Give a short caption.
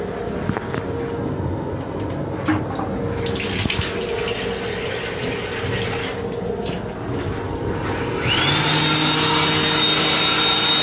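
Inside an M7 railcar restroom, a steady hum runs under scattered knocks and short hissing rushes.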